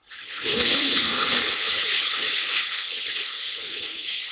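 A bucket of water poured over a person's head, splashing down onto a tiled shower floor. The rush starts about half a second in, is loudest near one second, then slowly eases off.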